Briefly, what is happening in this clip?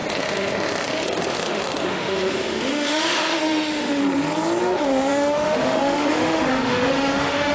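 Toyota Cressida's 2JZ inline-six engine revving hard again and again through a burnout, the pitch climbing and dropping, over a hiss of spinning tyres.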